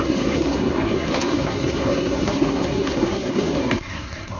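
Liquid bubbling at a boil in a cooking pot, a steady dense bubbling that stops abruptly about four seconds in.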